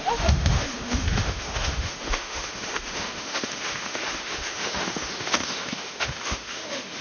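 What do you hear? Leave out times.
A horse walking on a forest track, its hooves clopping and scuffing through dry fallen leaves in an uneven run of small ticks and crunches.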